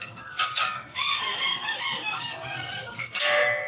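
Two light knocks, then about two seconds of rapid squeaking. A sharp metal clang that rings briefly follows near the end and is the loudest sound, typical of a steel tool striking front suspension parts.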